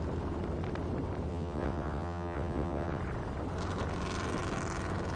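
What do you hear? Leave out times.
Motorcycle engine running steadily while cruising, with wind buffeting the microphone.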